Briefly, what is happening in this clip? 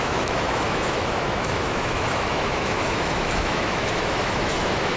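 Steady rushing of a shallow, rocky river flowing.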